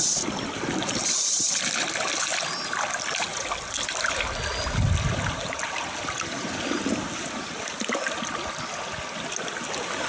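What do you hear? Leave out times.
Shallow river running over stones, a steady rushing.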